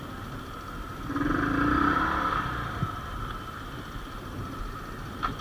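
Honda CD80 motorcycle's small single-cylinder engine running at low revs, picking up briefly about a second in before settling back. A few light clicks come near the end.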